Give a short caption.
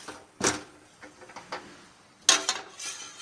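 Steel spoon stirring hot milk in a steel pan, scraping and clinking irregularly against the pan with wet liquid sounds, as lemon juice curdles the milk into chhena.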